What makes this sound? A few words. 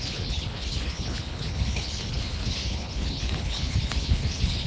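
birds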